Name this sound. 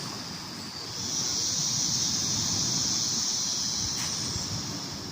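insects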